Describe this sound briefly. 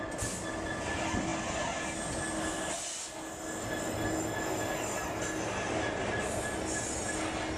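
Convoy of GBRf Class 66 diesel-electric locomotives, with EMD two-stroke V12 engines, arriving at a station with steady high-pitched squealing as they slow.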